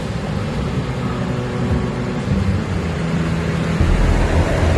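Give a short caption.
Heavy rain and rushing floodwater on a street: a steady hiss.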